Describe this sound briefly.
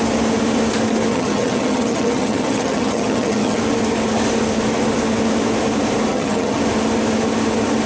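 Blower door fan running steadily.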